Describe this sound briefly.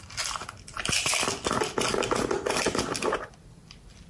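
Plastic slime jars being handled, opened and emptied into a tray of glossy slime: crinkly, crackling noises in several bursts with short gaps.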